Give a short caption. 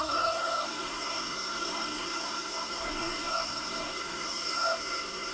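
Electric drill spinning a stone hone inside a brake wheel cylinder.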